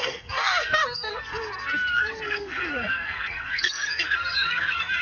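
A flock of herring gulls, many of them juveniles, calling over one another as they crowd in to be fed: many short cries bending up and down in pitch, overlapping with no pause.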